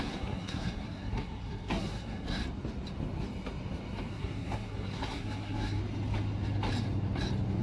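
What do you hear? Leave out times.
Baturraden Ekspres passenger coaches rolling past close by, their wheels clacking again and again over the rail joints over a low steady hum.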